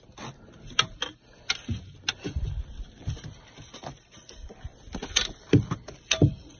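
Scattered clinks and knocks of a metal-handled landing net and other gear being handled in a boat, with a few duller thumps in between.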